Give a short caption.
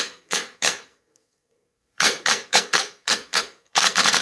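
Airsoft electric gun, a 416 with an 18:1 dual-sector-gear gearbox, Ronin 30K brushless motor and Lonex helical pinion and bevel gears, firing: two strings of about six single shots each.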